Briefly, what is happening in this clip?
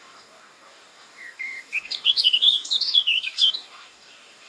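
Nightingale singing: three phrases of rapid, varied whistled notes and trills, separated by pauses.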